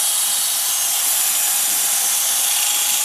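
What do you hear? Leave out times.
Band saw running and cutting along a curve through a thick wooden plank, a steady sound.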